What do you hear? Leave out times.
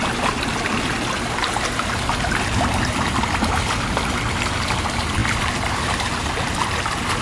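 Steady heavy rain with water trickling and running.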